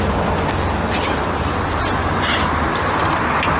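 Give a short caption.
Street noise from passing traffic, a steady low hiss, with a few light clicks and rustles.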